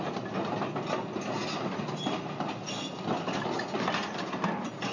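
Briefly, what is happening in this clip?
Doosan DX300LC-3 crawler excavator travelling on its steel tracks: a diesel engine drone under a continuous rattling clatter of track links.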